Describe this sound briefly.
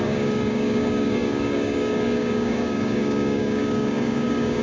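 Airliner cabin noise from a window seat over the wing: the turbofan engines drone steadily with a constant low hum, as the jet climbs out after take-off.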